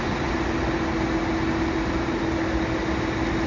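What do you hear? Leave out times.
Heavy diesel engines of construction vehicles, concrete mixer trucks and a mobile crane, running steadily with a constant low hum.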